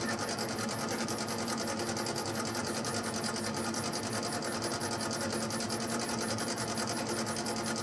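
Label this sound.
lathe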